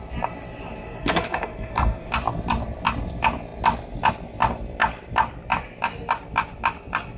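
Hard objects knocking or tapping in a steady rhythm, nearly three sharp knocks a second, starting about a second in.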